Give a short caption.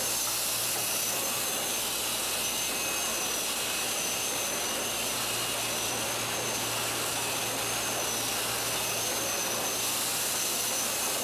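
1993 Sakurai SC 102 DX screen-printing press line running in production: a steady rushing machine noise with a high whine over it and a low hum that drops out and comes back a few times.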